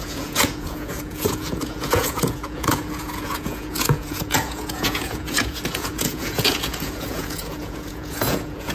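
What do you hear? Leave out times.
A cardboard box being opened and unpacked by gloved hands: irregular taps, knocks and scrapes of the cardboard flaps and packaging.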